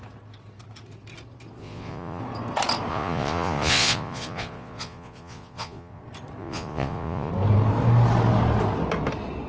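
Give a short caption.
Hand tools working the bolts of a motorcycle's stator cover (engine side cover): scattered metal clicks and knocks as the bolts are undone and the cover is worked loose.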